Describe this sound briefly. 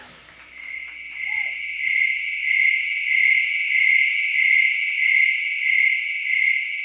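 Night insects trilling.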